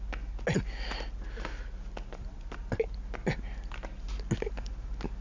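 A few scattered knocks and bumps from a large wooden panel being lifted and shifted by hand.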